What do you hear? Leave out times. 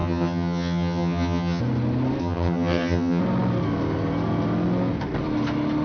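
Rally car engine heard from inside the cabin at speed on a gravel stage, its pitch dropping and climbing again with gear changes and throttle. Gravel ticks and clatters against the car throughout.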